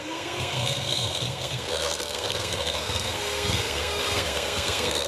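Handheld electric mixer with twin beaters running steadily at speed, creaming egg yolks and sugar in a bowl.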